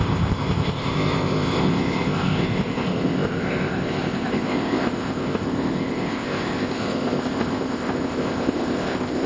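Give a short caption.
Racing kart's two-stroke engine running hard, heard from onboard over wind rush.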